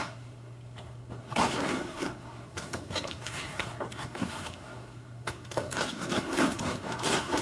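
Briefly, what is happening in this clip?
Cardboard shipping box being cut open with a knife: irregular scraping, slicing and clicking as the blade runs through packing tape and cardboard.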